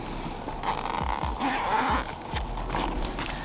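Handling of a soft fabric tackle bag, with a zipper pulled open for about a second of rasping, and a few soft knocks of the bag and its contents being shifted.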